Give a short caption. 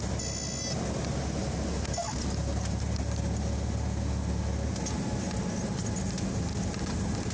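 Cessna 172's piston engine idling, heard from inside the cockpit as a steady drone with air and rolling noise, while the plane rolls out after landing.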